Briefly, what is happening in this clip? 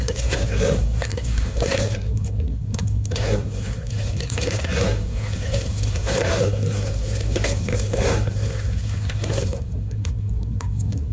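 Hands raking, scooping and squeezing a heap of crushed dry bar soap chips, a continuous dense crunching and crackling of small soap pieces rubbing and breaking against each other.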